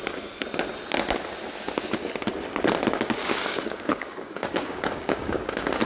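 Fireworks and firecrackers going off all around a town: an irregular run of sharp bangs and pops, two or three a second, the loudest right at the start, with a brief hissing patch about halfway through.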